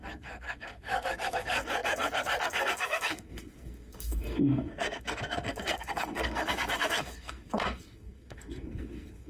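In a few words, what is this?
paper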